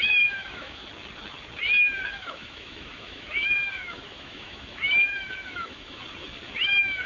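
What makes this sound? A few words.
cat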